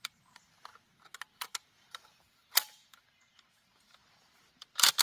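Mossberg 20-gauge bolt-action shotgun being handled and its bolt worked: a string of light metallic clicks, a sharper click about three seconds in, and a quick cluster of loud clacks near the end.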